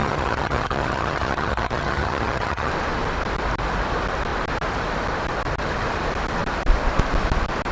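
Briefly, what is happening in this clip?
Water rushing over a river weir and down a rocky channel: a steady rushing hiss. Gusts of wind rumble on the microphone now and then.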